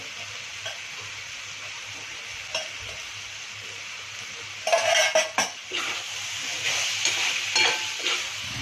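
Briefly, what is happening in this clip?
Pasta and tomato-vegetable masala sizzling gently in a metal pan, with a metal spoon clattering and scraping against the pan as it is stirred.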